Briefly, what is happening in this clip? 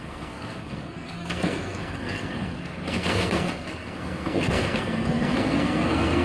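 Peterbilt garbage truck working along the street, growing louder as it draws near. Its engine revs up and falls back in several swells, with short hisses and a few sharp clanks between them.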